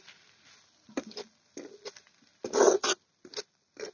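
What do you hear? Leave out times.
Metal spatula stirring and scraping vegetables around a metal kadhai.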